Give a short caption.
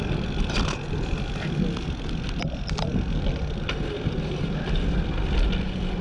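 Wind rumbling over the microphone of a camera riding along on a moving bicycle.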